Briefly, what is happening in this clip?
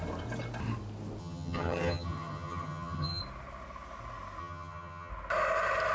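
Electric milk frother whisking milk.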